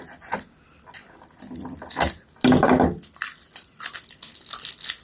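Plastic candy packaging crinkling and clicking in the hands as someone struggles to open a Toxic Waste sour candy container, with one louder sound about halfway through.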